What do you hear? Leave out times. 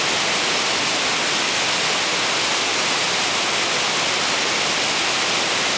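Probiy waterfall on the Prut River: white water rushing over and between boulders in a loud, steady noise.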